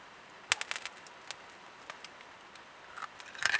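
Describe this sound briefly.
Eating grilled chicken: chewing and crunching on the crisp meat and skin, with pieces torn apart by hand.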